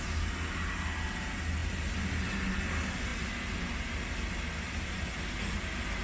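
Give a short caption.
Nakamura WT-250MMY CNC turning centre running with a steady low machine hum.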